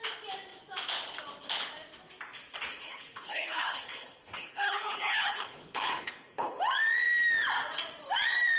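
Voices talking and calling out, with two long, loud, high-pitched shouts near the end and scattered sharp taps between them.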